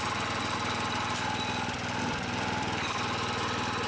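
Neva MB-2 walk-behind tractor's single-cylinder petrol engine running steadily under load, pulling a potato planter along a furrow.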